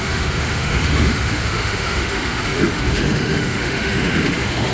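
Storm wind and heavy rain: a steady rushing noise with wind buffeting the microphone in a low, uneven rumble.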